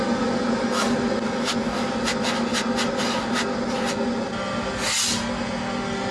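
Short scraping strokes of a hand-held block or spreader on a fibreglass boat deck, coming irregularly, with a louder, longer scrape about four and a half seconds in, over a steady low hum.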